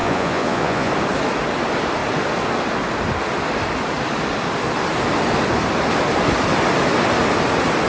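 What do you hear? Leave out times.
Sea waves washing steadily onto a rocky shore, an even rushing surf with wind buffeting the microphone underneath.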